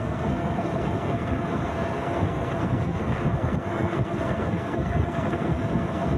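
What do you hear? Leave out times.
Motorcycle riding at a steady cruising speed, heard from the bike itself: wind rushing over the microphone over the steady drone of the engine.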